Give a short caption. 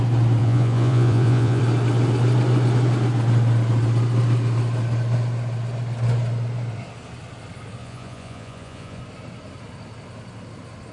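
The engine of a 1972 Chevrolet donk running steadily at idle, a deep even drone.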